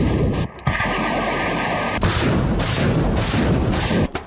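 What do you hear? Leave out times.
BM-21 Grad multiple rocket launcher firing a salvo: rockets launching one after another in a dense, continuous rush of noise.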